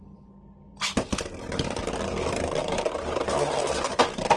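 Two 3D-printed Beyblade Burst tops launched into a plastic Beyblade stadium about a second in, landing with sharp clicks. They then spin and scrape across the stadium floor in a steady whirring rattle, with a few sharp clacks near the end as they strike each other.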